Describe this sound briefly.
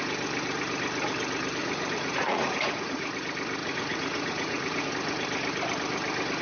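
Ditch Witch SK750 mini track loader's engine running steadily.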